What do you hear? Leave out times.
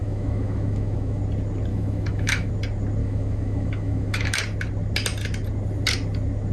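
Scattered clicks and light taps from diecast metal model cars being handled.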